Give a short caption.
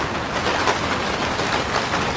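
Steady rain falling, an even hiss of drops on the pavement.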